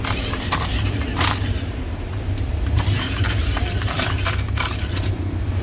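Climbing King RC rock-crawler toy car driving and turning on a hard floor: a steady whir from its small battery-powered electric motor and rear-wheel drive, with scattered clicks and knocks throughout.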